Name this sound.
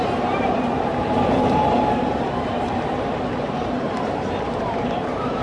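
baseball bat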